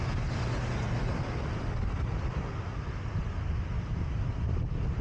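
Steady road traffic noise of scooters, cars and trucks, heard from a bicycle riding among them, with a heavy low rumble.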